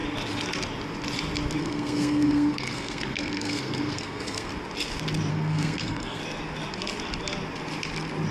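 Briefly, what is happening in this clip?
A bare hand tossing and squeezing a dry puffed-rice and sev mix on a plate: a steady dry rustle and crackle with many small sharp clicks.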